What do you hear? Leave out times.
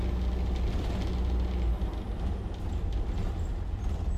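Optare Solo single-deck bus engine heard from inside the passenger saloon, pulling hard up a steep hill with a heavy low drone.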